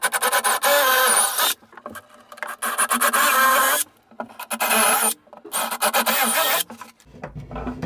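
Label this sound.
drill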